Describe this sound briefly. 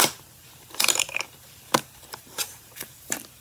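Plastic Lego pieces being handled and pressed together: scattered sharp clicks and small clatters.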